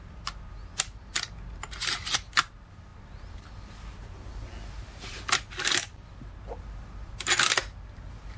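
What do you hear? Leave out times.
Sharp metallic clicks and clacks as 45-70 cartridges are handled and pushed one at a time through the loading gate into the tube magazine of a Pedersoli 1886 lever-action rifle. The clicks come in separate small clusters, with pauses between them.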